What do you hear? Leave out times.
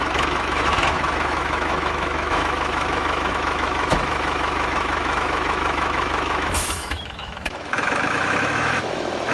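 A tractor engine starting.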